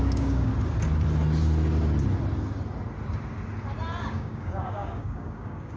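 A low, steady engine hum, like a vehicle running nearby, that drops away about two seconds in. Faint distant voices are heard under and after it.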